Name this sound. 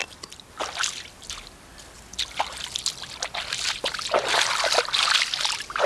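bell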